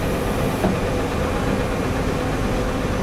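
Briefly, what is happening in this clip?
Miyano BND-34S CNC turning center running, a steady mechanical hum with a faint steady tone.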